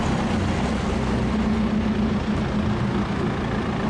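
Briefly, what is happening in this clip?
Vintage car's engine running steadily at low revs as it drives slowly past.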